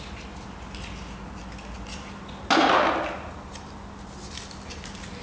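Small paper slip being unrolled by hand, giving faint crinkles and ticks over a low steady room hum. A little under three seconds in, a short loud rush of noise rises suddenly and fades over about a second.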